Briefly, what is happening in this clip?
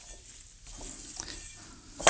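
Hands squeezing and working soft, sticky, buttery bread dough in a bowl: an irregular wet squishing.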